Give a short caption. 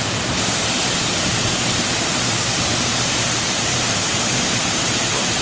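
Waterfall plunging off a rock cliff into a pool close by.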